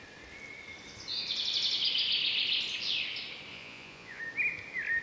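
Outdoor ambience with a small bird calling: a high, fast trill lasting about two seconds from about a second in, then a quick run of short chirps near the end.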